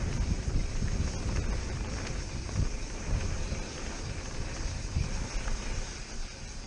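Wind rushing over the microphone and a mountain bike's tyres rumbling over a dirt and gravel trail on a fast descent, with a few light knocks from the bumps.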